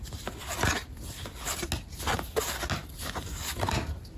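Cardboard trading cards being flipped through by hand, each card snapping off the stack with a sharp flick about once a second, four times, with faint paper rustling between.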